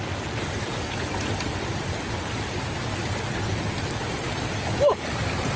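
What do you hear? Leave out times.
Steady rush of floodwater flowing over the road.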